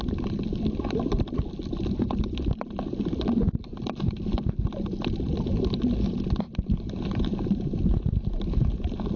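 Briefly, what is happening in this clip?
Muffled underwater rumble and gurgle of water moving around the microphone, with scattered sharp clicks.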